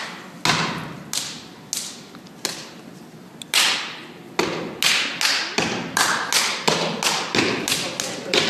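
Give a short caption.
Step routine: sharp foot stomps and body slaps on a wooden stage floor.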